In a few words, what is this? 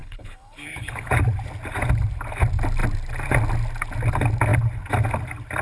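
kayak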